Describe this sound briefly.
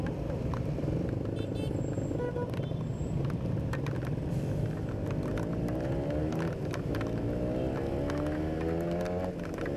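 Kawasaki Ninja 150 RR's single-cylinder two-stroke engine running while the bike is ridden, heard from inside the rider's helmet.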